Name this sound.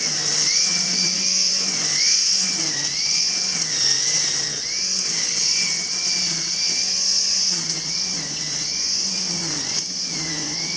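brush cutter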